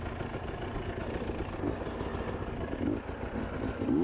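Enduro motorcycle engine running steadily near idle, its revs rising near the end.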